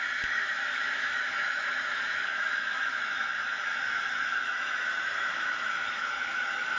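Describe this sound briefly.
Compressed air venting out of a hyperbaric chamber as the pressure is let down: a loud steady hiss that starts suddenly, its pitch sinking slowly. The falling pressure is fogging the air in the chamber.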